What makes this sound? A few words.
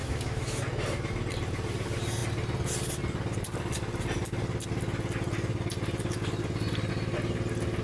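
eating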